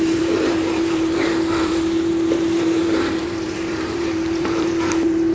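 Potatoes, fried onions and ginger-garlic paste sizzling steadily in hot oil in an aluminium kadai while being stirred with a metal slotted spoon: the paste being sautéed. A steady low hum runs underneath.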